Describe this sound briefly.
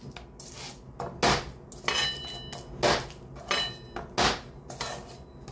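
Chef's knife chopping garlic cloves on a plastic cutting board: sharp separate knocks of the blade on the board.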